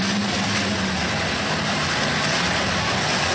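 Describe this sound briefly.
Demolition derby cars' engines running and revving, the pitch of one rising and falling repeatedly over a constant loud din of several engines.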